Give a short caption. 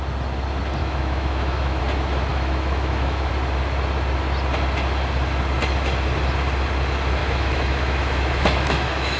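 KiHa 47 series diesel railcar running into a station.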